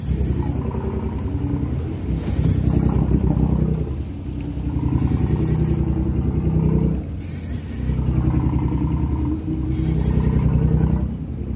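The fishing boat's engine running steadily, its pitch and loudness rising and falling every few seconds. A short hiss of water comes about every couple of seconds.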